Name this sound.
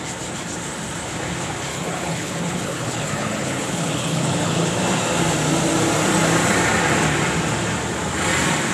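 vehicle engine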